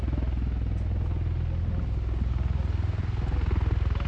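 V-22 Osprey tiltrotor hovering low in helicopter mode, nacelles tilted up: a loud, steady, deep drone with a rapid pulsing beat from its two large rotors.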